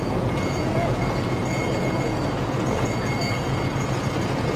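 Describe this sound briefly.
Outdoor parade street noise.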